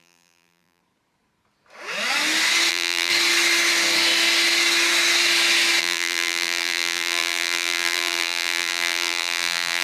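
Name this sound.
handheld vacuum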